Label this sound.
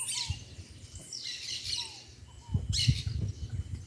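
guinea fowl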